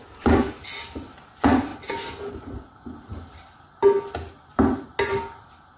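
Wooden spatula scraping and knocking against a metal pot while stirring grated pumpkin and sugar, in about eight irregular strokes. The pot rings briefly after some of them.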